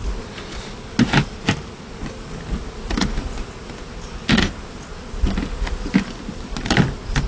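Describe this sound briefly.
Honeybees buzzing around an opened hive, a steady hum. Several sharp knocks are scattered through it as wooden frames are handled against the hive box.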